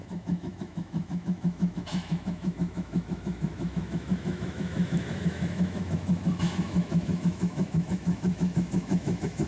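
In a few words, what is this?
steam locomotive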